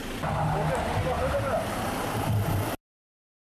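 Vehicle engine and road noise heard inside a minibus cabin, with indistinct voices in the background. It cuts off abruptly about two and a half seconds in, leaving dead silence.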